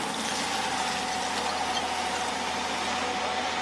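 Tata Hitachi tracked excavator running steadily while digging, a constant engine hum with a steady whine over it.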